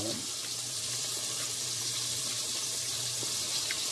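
Fish frying in hot oil: a steady sizzle, with a low steady hum underneath.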